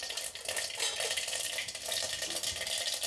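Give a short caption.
Mustard and cumin seeds crackling in hot oil in an aluminium pot, a dense, steady patter of small pops: the tempering for rasam, the seeds spluttering as the oil is hot enough.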